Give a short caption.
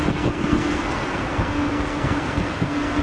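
Strong wind buffeting the microphone over rough sea surging against a harbour wall.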